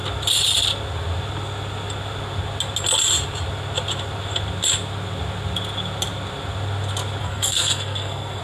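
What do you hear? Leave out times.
Steel transmission clutch plates clinking and scraping against each other and the metal case as they are handled and set into place, in scattered irregular clicks. A steady low hum runs underneath.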